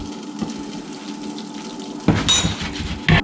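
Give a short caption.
Wooden spoon stirring risotto in a stainless steel pan, knocking and scraping against the pan in irregular clicks over a steady low hum.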